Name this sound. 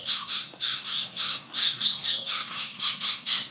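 parrot chick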